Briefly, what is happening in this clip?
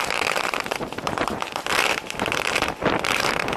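Aerial firework shells bursting in quick succession: a dense run of bangs and crackle.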